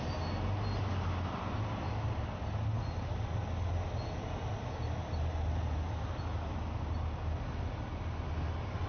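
Road and traffic noise from a car driving slowly in city traffic: a steady low rumble of engines and tyres, with no distinct events standing out.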